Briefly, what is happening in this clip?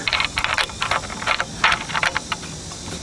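Small metal clicks and rattles of a nylon-insert lock nut and washer being threaded by hand onto a bolt through a steel hinge bracket.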